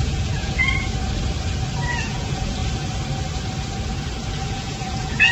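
A cat meowing three short times, about a half, two and five seconds in, the last the loudest, over the faint steady tone of a distant outdoor warning siren.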